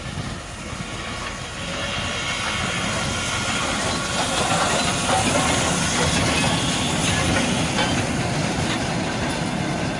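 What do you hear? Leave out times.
Steam locomotive and its passenger coaches rolling past, with a steady rumble and clatter from wheels on rails and a hiss of steam joining in later.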